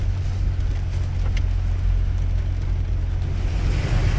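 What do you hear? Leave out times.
Pickup truck driving on a wet road, heard from inside the cab: a steady low drone of engine and road noise under the hiss of wet tyres.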